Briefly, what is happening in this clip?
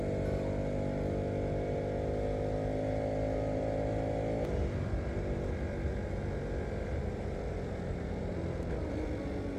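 Motorcycle engine running under load.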